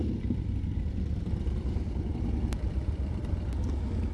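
Harley-Davidson Road Glide's V-twin engine idling, a loud, uneven low rumble close to the microphone, with other motorcycles idling alongside.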